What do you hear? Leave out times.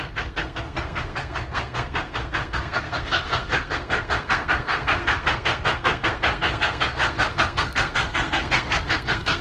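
Steam locomotive, Sierra Railway No. 3, working toward the listener with a fast, even exhaust beat that grows steadily louder.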